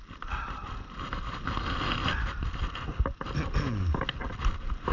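Wind rumbling steadily on a handheld phone's microphone, with rustling and a few sharp handling knocks as the phone is moved about.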